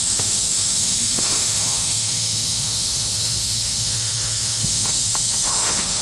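Forest ambience: a steady high hiss of insects with a low rumble beneath, and a few faint rustles and clicks in the leaf litter.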